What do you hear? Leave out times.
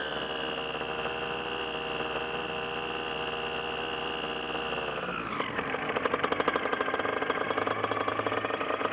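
The engine of a TrueLite ultralight aircraft, running steadily.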